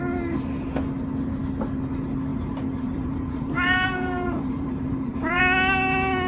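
Brown tabby cat meowing three times: a short faint meow at the start, then two louder, drawn-out meows about three and a half and five and a half seconds in, the last the longest.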